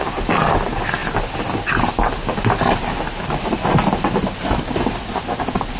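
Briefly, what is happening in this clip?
A small long-haired dog rolling and squirming on its back on carpet.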